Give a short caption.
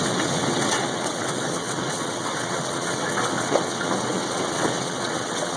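Hail and rain falling steadily in a storm: an even hiss of precipitation dotted with many sharp ticks of individual hailstones striking.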